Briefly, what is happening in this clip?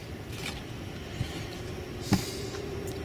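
Hands rustling through grass bedding and soil in a plastic tub while picking out nightcrawlers.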